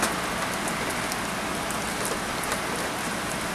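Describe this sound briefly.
Wet snow falling and dripping on leaves and branches: a steady hiss with scattered sharp taps of drops.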